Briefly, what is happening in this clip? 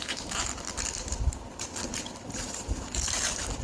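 Paper wrapper being crinkled and torn off a shawarma roll by hand, in short rustling bursts.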